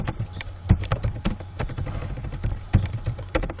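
Computer keyboard typing: a run of irregular key clicks over a steady low hum.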